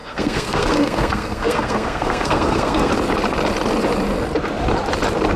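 Mountain bike riding down a rough dirt and stone trail: tyres rumbling over the ground, with constant rattles and clacks from the bike as it goes over rocks and roots, heard through a helmet-mounted action camera.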